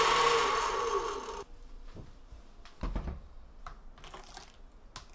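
Countertop blender running for about two seconds to mix a purée of pear, onion and soy sauce with water, then switching off. A few clicks and knocks follow as the glass jar is handled, with one heavier thud.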